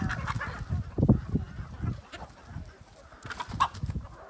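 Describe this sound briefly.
A flock of free-range chickens clucking.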